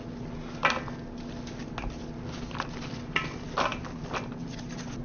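Gloved hands turning coarsely ground beef in a large stainless steel bowl, with a few sharp clinks against the steel, the loudest about half a second in, over a steady low hum.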